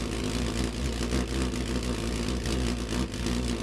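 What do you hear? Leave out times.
Homemade pulse jet engine in a bottle running with a loud, steady low buzz from its rapid combustion pulses.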